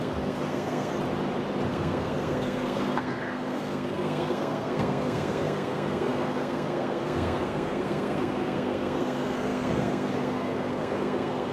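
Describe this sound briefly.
Electric radio-controlled race cars running laps on an indoor track: a steady, even noise of motors and tyres with a constant hum under it and faint whines rising and falling.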